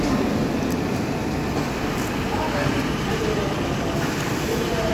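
Indistinct voices talking in the background over a steady rumble of outdoor noise.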